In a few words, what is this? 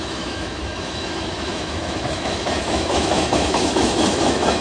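freight train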